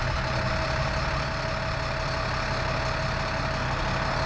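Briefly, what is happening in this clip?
Engine of a truck-mounted crane running steadily while the boom lifts a large sign.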